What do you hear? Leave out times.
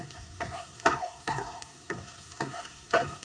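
Minced garlic sizzling in hot oil in a nonstick frying pan.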